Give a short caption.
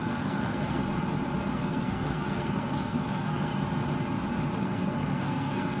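Steady workshop room tone.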